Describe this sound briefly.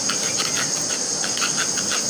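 Spoon scraping and pressing thick mango pulp through a plastic mesh strainer: a run of short, irregular scratchy strokes over a steady high hiss.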